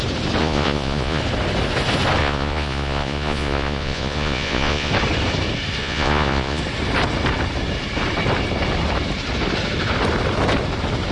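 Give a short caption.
A steam-hauled passenger train running along the line, its wheels rumbling and clicking over the rails without a break.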